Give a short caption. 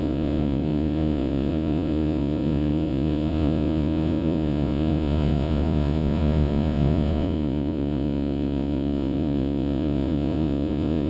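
Off-road motorcycle engine running hard while riding a dirt trail, heard from on board the bike.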